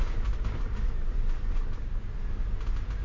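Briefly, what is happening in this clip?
Inside a double-decker bus on the upper deck: a steady low engine and road rumble, with frequent small clicks and rattles from the bus's body and fittings.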